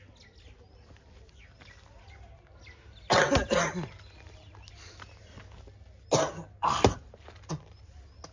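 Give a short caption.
A long-handled digging hoe chopping into loose soil.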